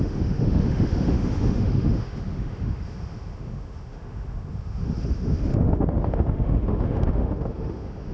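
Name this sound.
wind noise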